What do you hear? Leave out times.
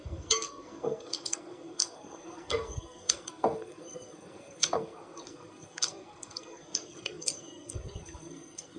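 Hand rinsing grated potato in water in a glass bowl.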